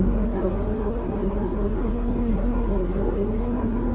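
Diamond DA40's engine and propeller heard from inside the cockpit, a steady drone on final approach to the runway.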